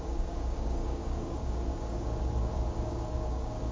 abyss ambience1
Unknown Sound I Made In My Bathroom First Sound I Record Is My Bedroom Roomtone I Use My Kid’s Laptop And I Recorded And Second Sound Is The Dark Ambience I Used My Objects In My Kitchen, Basement And My Attic I Use My Kid’s Laptop Again And I Record 37 Samples And 22 Generates I Really Too Busy To Edit All This Samples And Generates I Exported This Audio And I Uploaded In My Mom’s Cellphone And I’m Done Exporting Too Much Samples
Abyss, Ambience, Ambient, Atmosphere, Bathroom, Bedroom, Dark, Darkness, Drone, Effect, Effects, Home, Horror, Room, Roomtone, Scary, Sound, Tone